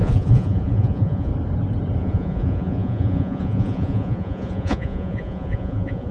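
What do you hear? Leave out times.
Cab noise of a 660 cc kei truck camper on the move: the small engine running steadily under road noise, heard from inside the cab.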